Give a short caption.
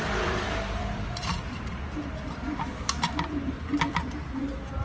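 Chopsticks tapping and scraping against a metal wok and the rim of a ceramic bowl while pieces of fried fish are lifted out, a handful of short sharp clicks, several in quick pairs.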